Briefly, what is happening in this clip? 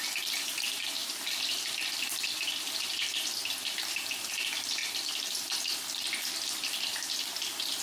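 Battered chicken pieces deep-frying in hot oil in a stainless steel pan: a steady sizzle of bubbling oil, thick with fine crackles.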